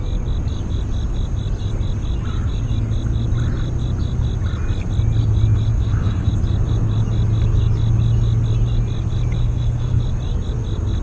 Soundscapes > Urban
AMBSea-Summer Early Morning, Intracoastal Wateray shoreline, nearby bridge traffic, waves lapping, birds, insects, 6AM QCF Gulf Shores Alabama Zoom F3 with LCT 440 Pure
Early morning along the Intracoastal Waterway, Gulf Shores, Alabama. Distant bridge traffic, water lapping, birds, insects, 6:00AM
birdsong, bridge, crickets, field-recording, insects, intracoastal-waterway, morning, summer, traffic